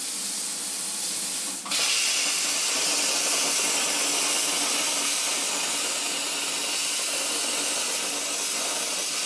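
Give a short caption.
Arcdroid robot-arm plasma torch cutting steel plate.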